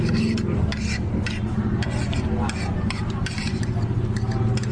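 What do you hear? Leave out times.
Spoon scraping and clinking against a plate during eating, with many short clicks, over a steady low hum.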